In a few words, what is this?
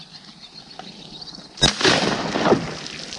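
shotgun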